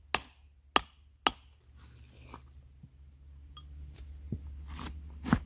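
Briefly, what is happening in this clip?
Hammer striking a steel chisel set in a sandstone boulder.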